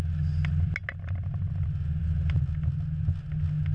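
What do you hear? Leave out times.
Airbus A321 cockpit during the landing rollout: a loud, steady low rumble of the airliner rolling down the runway, with irregular knocks and rattles on top.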